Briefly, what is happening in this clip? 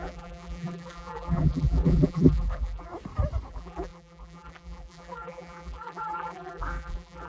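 Three-day-old newborn puppies squeaking and whimpering while they nurse.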